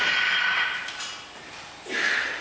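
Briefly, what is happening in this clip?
Stacked iron weight plates on a loading pin clank and ring as they are lifted and set down with a Rolling Thunder revolving grip handle.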